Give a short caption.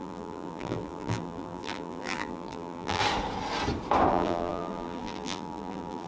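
Kitchen baking sounds: light clicks of a plunger mold pressing dough on a baking sheet.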